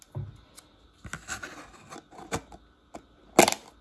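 Clicks and knocks of a plastic food tub being handled, ending in the loudest snap about three and a half seconds in as its airtight plastic lid is pressed down.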